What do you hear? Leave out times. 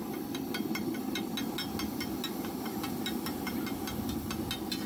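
Egg cooking on a large iron street-food griddle over a steady low rumbling noise.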